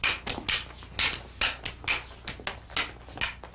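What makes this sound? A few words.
sticks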